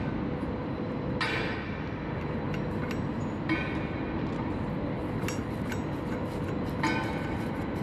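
Steel bolts and a wrench knocking against the steel flanges of a pipe joint during assembly: about four sharp, ringing metallic clanks over a steady background noise.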